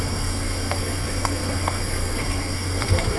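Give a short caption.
Computer keyboard and mouse clicks as AutoCAD commands are entered and objects picked.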